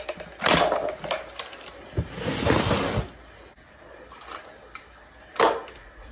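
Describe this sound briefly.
Repeated plastic clicks, knocks and clatter of a handheld grabber tool gripping and handling mini toy trash bins. A few longer rattling spells come from small items tumbling into a plastic tub.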